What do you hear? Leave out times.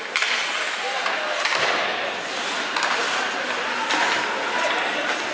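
Ice hockey skates scraping and gliding on the rink ice, with a few sharp knocks and the murmur of voices in the arena.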